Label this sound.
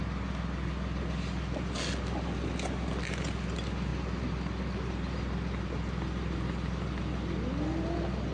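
ambient noise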